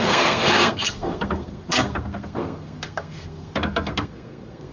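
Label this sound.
snake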